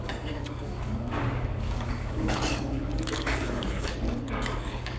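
Metal spoons and chopsticks clinking and scraping against earthenware bowls and side-dish plates during a meal, in many short irregular clicks over a steady low hum.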